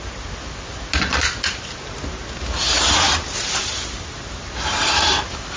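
Rotary cutter rasping through quilting cotton on a cutting mat in three strokes about a second apart, after a few sharp taps about a second in.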